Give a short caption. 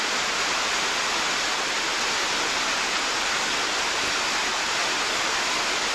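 Steady rushing of white water pouring down a rocky waterfall.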